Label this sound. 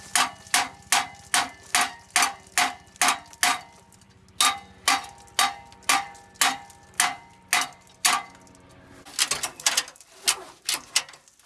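hammer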